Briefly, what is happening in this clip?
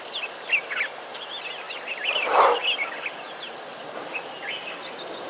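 Several wild birds chirping and calling in short, overlapping notes over a steady background hiss, with a few louder calls along the way.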